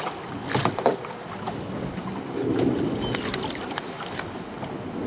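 A hooked crappie splashing at the water's surface beside a small boat as it is brought up and scooped into a landing net: a few short, sharp splashes early on, then a brief wash of water.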